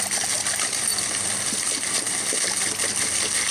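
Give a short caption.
Garden hose spraying water with a steady hiss.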